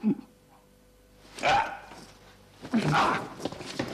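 A man imitating a dog's bark: a short bark just after the start, then two loud barks about a second and a half apart.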